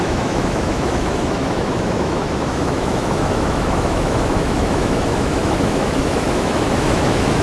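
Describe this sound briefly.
Ocean waves and wind at sea: a steady rushing noise that slowly swells and eases.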